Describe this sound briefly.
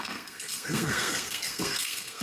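A man breathing hard and grunting as he climbs a steep slope of loose rock. Several short vocal grunts are mixed with stones crunching and clicking under his feet and hands.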